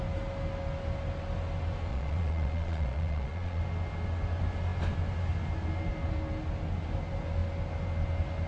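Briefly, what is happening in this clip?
Interior noise of a New Routemaster diesel-electric hybrid double-decker bus on the move: a steady low drone from the drivetrain and road.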